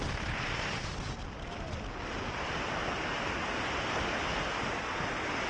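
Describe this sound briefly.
Wind rushing hard over a camera microphone during a tandem skydive freefall.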